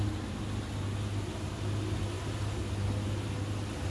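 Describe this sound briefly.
A motorboat's engine running steadily under way, a constant low drone, with a hiss of wind and rushing water over it.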